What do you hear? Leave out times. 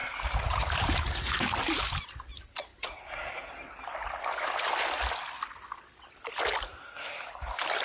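Paddle strokes in calm river water from a small paddled boat: quiet, repeated swells of splashing and sloshing.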